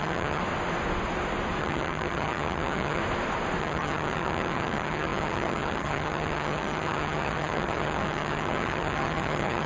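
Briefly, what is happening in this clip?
Heavy rain falling steadily in a thunderstorm, an even hiss that holds at the same level throughout, with no thunder claps.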